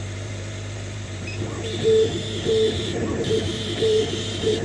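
Chinese CO2 laser cutter running a job: the head's motors whir and buzz in short repeated runs as it traces two small squares, with a hiss during each pass, over a steady low hum, and a few short high beeps near the end. The laser is firing at only 10% power, just scratching the surface, because minimum and maximum power were entered the wrong way round.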